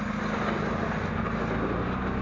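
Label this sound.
ATV engine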